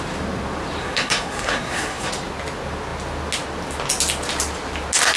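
A small package being opened by hand: scattered crinkles and rustles of the wrapping, with a louder crackling burst near the end.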